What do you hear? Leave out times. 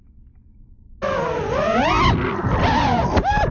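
FPV quadcopter's motors whining with a swooping, falling pitch.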